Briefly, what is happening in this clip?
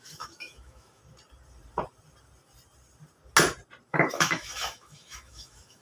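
Lumps of wood charcoal clinking and knocking together as they are picked through and dropped by hand. The knocks are scattered.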